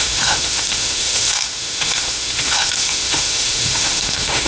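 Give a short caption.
A wooden spoon stirring popped popcorn and Skittles in a hot buttered frying pan: a steady sizzle with scattered clicks and scrapes as the spoon and popcorn move against the pan.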